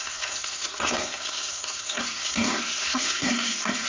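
Freshly added sliced onions sizzle in hot oil with cumin seeds in a kadhai. A steel ladle knocks and scrapes against the pan about half a dozen times as they are stirred, loudest about a second in.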